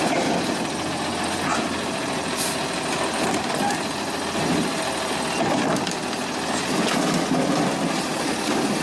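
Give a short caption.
Compressed-natural-gas garbage truck engine running while the Labrie Automizer automated side arm grabs and empties wheeled trash carts, with repeated knocks and clanks as the carts are handled.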